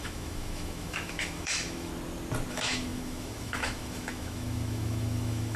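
A few scattered light clicks and taps from handling a marker and a plant label, the sharpest one a little under one and a half seconds in. A faint low hum comes in about two-thirds of the way through.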